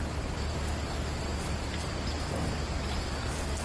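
Steady outdoor background noise: an even hiss over a constant low hum, with no distinct event standing out.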